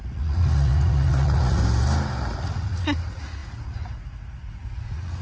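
Ram pickup truck's engine revving in deep snow, rising in pitch for a second or two and then easing back to a low steady run, as the stuck truck spins for traction. A short sharp chirp comes about three seconds in.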